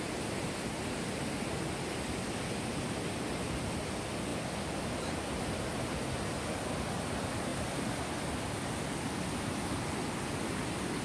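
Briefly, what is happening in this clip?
White-water rapids of a rocky mountain river rushing over boulders.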